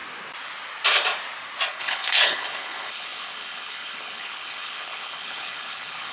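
A heavy rock salt plate knocking and scraping against a wire grill grate, three sharp knocks within about a second and a half, the last the loudest. About two and a half seconds in, a steady hiss from the lit grill takes over.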